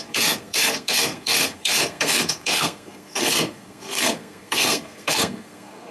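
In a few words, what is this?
hacksaw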